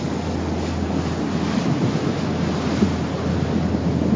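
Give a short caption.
Wind buffeting the microphone and water rushing along the hull of a patrol boat running at speed, over a steady low drone from the boat's engines.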